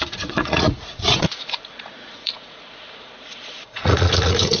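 Clicks and rattles of bottles and jars being handled in a small wooden cabinet, with a single click a second later, then a short burst of toothbrush scrubbing about four seconds in.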